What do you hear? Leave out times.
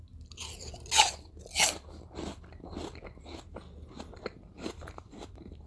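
A person biting into a raw apple and chewing it: several loud, crisp crunches as bites are taken, spread through, with quieter crunching and wet chewing clicks between them.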